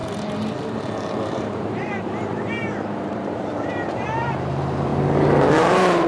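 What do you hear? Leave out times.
Hot rod and muscle car engines running and revving as they drive past, the pitch rising and falling with the throttle.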